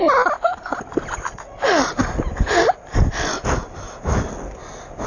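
Wind buffeting the microphone of a moving camera as it rolls down concrete, mixed with the rolling of skateboard wheels. A few short calls slide down and up in pitch about half a second in and again around one and a half to two and a half seconds in.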